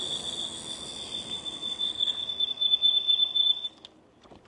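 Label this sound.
scooter brake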